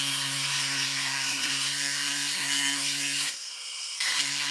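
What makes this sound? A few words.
rotary engraver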